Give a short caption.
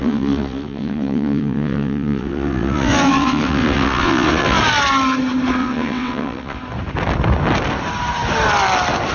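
GT3 race car engines running loud.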